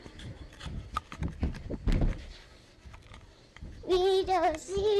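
Irregular thumps and rustling from children jumping around on a bed, with one heavy thump about two seconds in. Near the end a child's high voice sings out in long, wavering notes.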